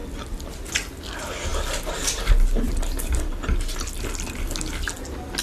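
Bare fingers kneading rice into chicken curry gravy on a plate: a steady run of small wet clicks and squishes.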